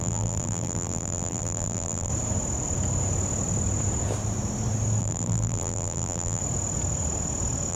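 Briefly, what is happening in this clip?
Chorus of crickets and other insects: one steady, continuous high-pitched trill.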